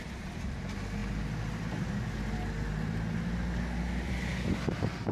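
Car engine and road noise heard from inside the cabin while driving: a steady low drone that grows a little louder about half a second in. A quick run of clicks and knocks comes near the end.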